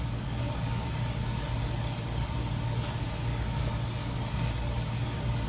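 Steady low hum and hiss of a room air-conditioning unit running, with a faint constant higher tone.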